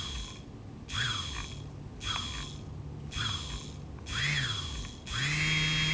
Sound effects > Objects / House appliances
Milk frother run. Several ons and offs. Then froths milk.
milk, latte, frother, appliance, froth, whir, coffee